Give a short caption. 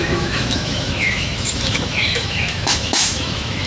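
Small birds chirping in the background: short, high, falling chirps scattered through. A few sharp clicks cut in.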